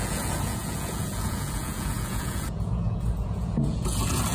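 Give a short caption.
Water at a rolling boil bubbling in a pan.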